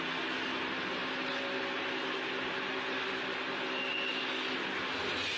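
Laser cutting machine running as it cuts mobile screen-protector film: a steady mechanical whir with a low hum. A louder hiss swells up shortly before the end.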